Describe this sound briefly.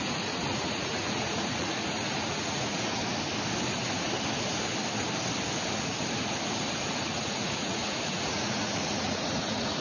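Rushing water of a stream cascading over rocks, a steady rush.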